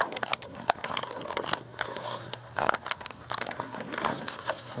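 Handling noise: rapid irregular clicks and rustling of things being handled close to the microphone, over a steady low hum.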